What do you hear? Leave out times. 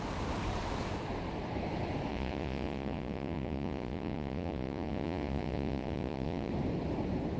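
Ocean surf washing on the beach, with wind buffeting the microphone.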